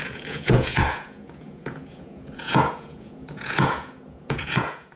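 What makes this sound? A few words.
knife chopping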